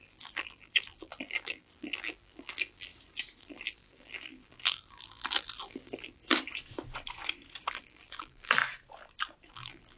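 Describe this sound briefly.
A person chewing and biting into chicken and spiced rice, with many irregular sharp wet mouth clicks.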